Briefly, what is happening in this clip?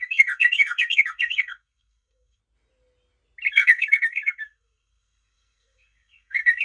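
Yellow-vented bulbul singing.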